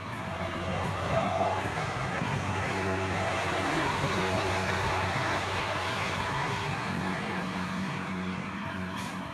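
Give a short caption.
Engine of a self-propelled rail track maintenance machine, a Mark IV tamper, running as it rolls past on the track.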